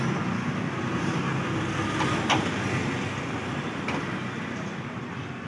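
Steady street traffic noise, with a few light clicks and knocks from parts of an air-conditioner indoor unit being handled.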